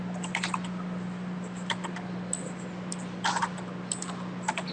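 Computer keyboard keys tapped a few times, short scattered clicks with pauses between them, over a steady low hum.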